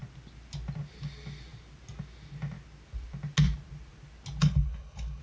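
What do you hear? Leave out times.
Scattered clicks of a computer mouse and keyboard, a few at a time with pauses between.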